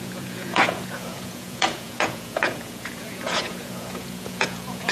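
Spoon stirring a thick chicken-and-cream-sauce filling in a skillet, with faint scattered clicks and knocks of the spoon against the pan, about seven in all.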